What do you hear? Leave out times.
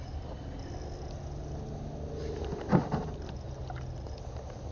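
A low, steady engine-like hum.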